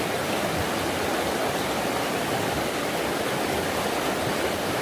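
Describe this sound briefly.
Stream water rushing steadily over rocks, a continuous even wash.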